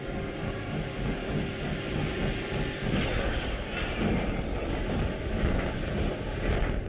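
Film soundtrack of a steam train in motion: a dense rumble and rattle that swells from about two and a half seconds in, with sharp noisy bursts, and eases off just before the end.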